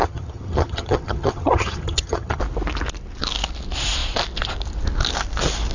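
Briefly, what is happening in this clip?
Close-miked crunching and chewing of a deep-fried, breadcrumb-coated cheese snack.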